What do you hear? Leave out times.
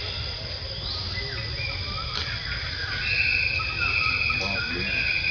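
Insect chorus.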